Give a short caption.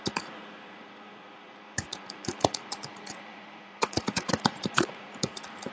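Typing on a computer keyboard: short runs of keystrokes with pauses between.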